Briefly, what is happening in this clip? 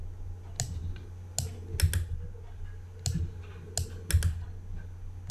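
Computer mouse clicks and key presses as small shape pieces are selected and deleted one at a time: a steady run of sharp clicks, several in quick pairs, over a low steady hum.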